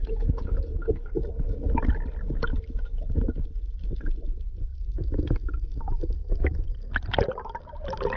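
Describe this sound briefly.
Water sloshing and gurgling around a small boat, over a steady low rumble, with scattered knocks and indistinct voices now and then.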